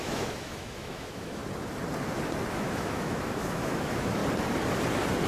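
Sea waves washing onto a sandy beach, a steady rush of surf that slowly builds and then eases off near the end.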